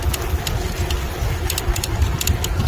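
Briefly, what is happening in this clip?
Wind rumbling on the microphone of a moving electric bike or scooter, with frequent sharp rattling clicks as it rides over cracked asphalt.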